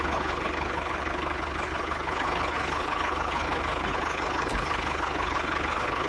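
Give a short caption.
Small electric motor of a homemade toy tractor running steadily as it drives along: a continuous buzzing drone, with a few sharp clicks along the way.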